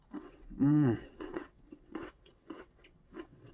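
A mouthful of seasoned pretzel stick being chewed, with short crunches about twice a second. About half a second in comes a brief hummed voice sound through closed lips, rising and falling in pitch, louder than the chewing.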